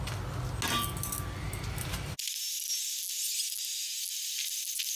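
A single metallic clank of blacksmith tongs about a second in, with a brief ring. Then, after a sudden change, a thin high hiss with small scratchy ticks from hand-sanding a steel knife blade, with no low sound at all.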